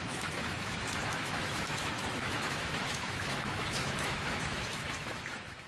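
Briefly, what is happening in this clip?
Meat and sausages frying in hot fat on a steel tárcsa cooking disc: a steady sizzle with frequent small pops and spits.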